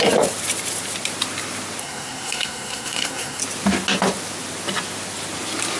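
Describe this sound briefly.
Scattered light clicks and taps of small objects being handled on a bench: a tiny circuit board set down and a pocket microscope picked up and held.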